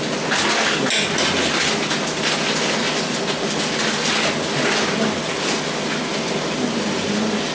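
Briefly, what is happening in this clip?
A metal fork clinks and scrapes against a stainless steel frying pan as pieces of steak are turned over the steady sizzle of the pan cooking.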